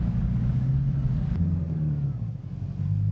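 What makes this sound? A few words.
motorcycle engine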